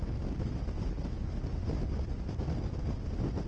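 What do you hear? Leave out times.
Steady wind rush and buffeting on the microphone of a motorcycle-mounted camera at highway speed, with the motorcycle's running and road noise blended underneath.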